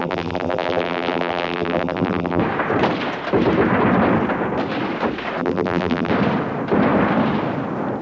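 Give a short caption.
Film battle soundtrack of continuous rifle and machine-gun fire with heavier detonations, dense and unbroken except for short lulls.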